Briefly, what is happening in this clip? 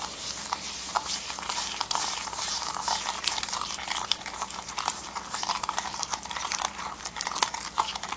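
Small wire whisk beating egg yolks and sugar in a glass bowl: rapid, continuous clicking and scraping of the wires against the glass.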